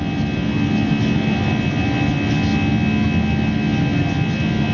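Airbus A320 jet engines running at high thrust during the climb-out after takeoff, heard from inside the cabin beside the wing engine. A steady roar with a few steady humming tones in it.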